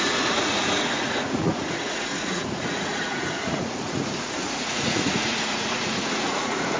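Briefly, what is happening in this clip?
Wind and rushing sea water along a sailing yacht's hull as it runs downwind through swell, the hiss swelling and easing as waves pass, with wind buffeting the microphone.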